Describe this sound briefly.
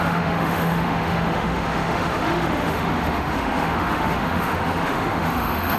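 Steady street traffic and vehicle engine noise.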